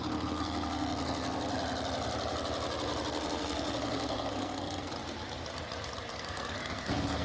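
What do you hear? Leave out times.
Pro stock 4x4 pulling truck's engine running.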